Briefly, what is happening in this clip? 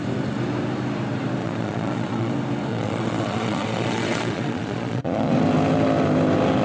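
Side-by-side UTV engines running under load and revving as the machines churn through a mud bog, the pitch rising and falling with the throttle.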